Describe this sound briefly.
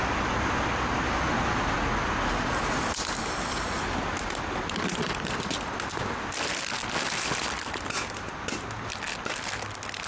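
String of Chinese firecrackers going off inside a plastic bucket stuffed with plastic play balls.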